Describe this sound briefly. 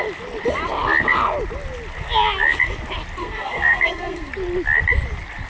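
Frogs croaking in a chorus.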